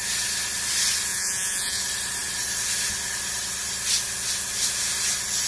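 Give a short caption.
Gravity-feed airbrush spraying paint: a steady hiss of compressed air.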